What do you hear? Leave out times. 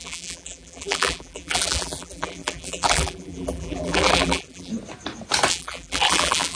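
Crinkling and rustling of crumpled foil chip pouches being handled and shaken, in irregular bursts.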